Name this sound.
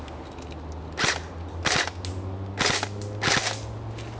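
airsoft gun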